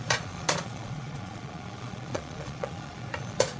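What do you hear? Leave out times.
Kitchen ventilation fan running with a steady hum, and about eight sharp clicks and taps scattered through while a flame is put to the solid-fuel tablet under a small metal mini kamado to relight it after it went out.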